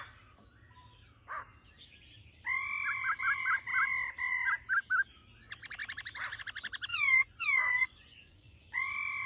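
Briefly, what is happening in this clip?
Black-throated laughingthrush singing.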